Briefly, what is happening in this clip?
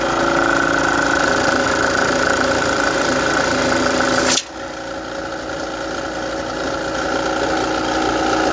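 Small Jensen model steam engines running steadily on compressed air fed through a hose for a bench test, with a constant hiss and mechanical running noise.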